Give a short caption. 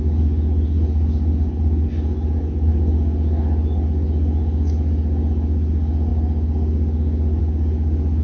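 Steady low background hum.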